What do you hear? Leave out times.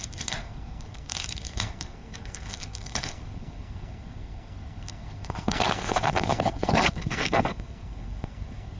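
Thin clear plastic packaging bags crinkling and tearing as they are handled, in several short bouts.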